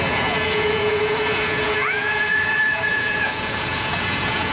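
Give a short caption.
Magician's large circular buzz saw running: a steady whirring with whining tones.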